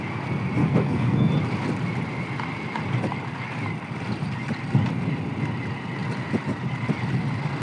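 Hero Splendor motorcycle's single-cylinder four-stroke engine running steadily at cruising speed, heard from the rider's seat mixed with wind and tyre noise on a rough dirt road.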